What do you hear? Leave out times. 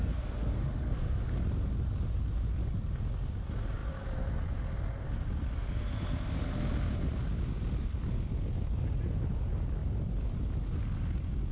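On-board sound of a BMW F800 GS parallel-twin engine running under way.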